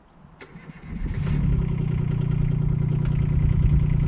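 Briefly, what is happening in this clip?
Kubota K008 mini digger's diesel engine running steadily as the machine tracks across a yard.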